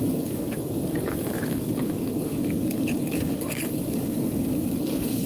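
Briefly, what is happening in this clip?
Food sizzling in a pan on a portable gas camping stove, over the steady rush of the burner, with scattered small clicks and crackles.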